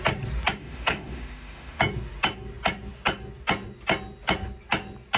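Hammer tapping a metal driver to press a bearing into a clutch drum hub: about a dozen sharp, evenly spaced metallic strikes, two to three a second, with a short pause after the first four.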